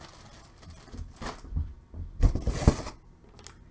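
Trading cards and packaging being handled: soft rustling and light clicks, with a louder rustle about two and a half seconds in.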